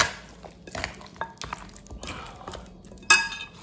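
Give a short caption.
Metal spoon clinking and scraping against a glass mixing bowl as flour-coated chicken wings are stirred and tossed. The clinks ring briefly.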